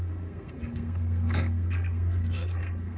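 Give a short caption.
Tarot or oracle cards being handled and shuffled by hand: scattered soft taps and rustles, several in a row, over a steady low electrical hum.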